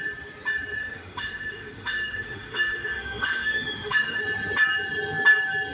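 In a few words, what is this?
train bell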